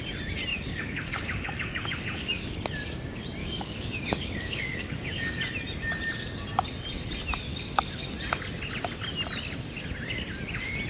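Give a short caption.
Several wild birds singing, with repeated chirps and a few rapid trills, over a steady low rushing background.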